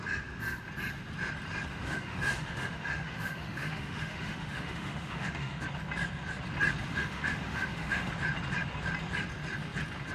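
A train running along the track: a steady low rumble with a stream of clicks and knocks from the wheels, and a thin tone that pulses a few times a second.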